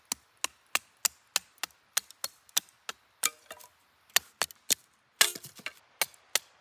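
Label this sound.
chopping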